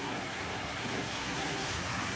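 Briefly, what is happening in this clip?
Steady road traffic noise: an even low rumble of passing vehicles.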